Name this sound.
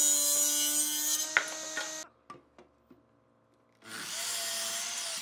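power saw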